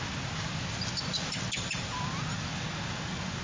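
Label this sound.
monkey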